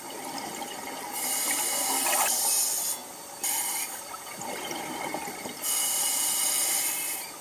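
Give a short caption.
Scuba diver breathing through a regulator, heard underwater.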